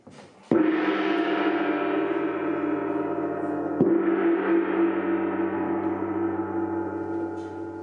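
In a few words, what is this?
gong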